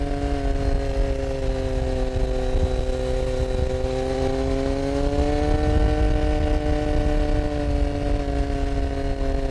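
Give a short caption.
Motorcycle engine heard from the rider's seat.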